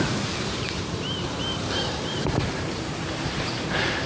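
Two quick thumps of handling noise on a handheld camera's microphone, about two and a half seconds in, as a hand is shaken to flick off an insect that landed on the thumb. Just before them, four short high chirps sound faintly over quiet outdoor background.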